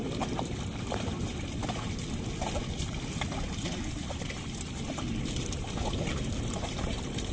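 Water and mud sloshing steadily as a pair of bullocks wade through a flooded paddy field dragging a wooden leveller, with small splashes from their hooves.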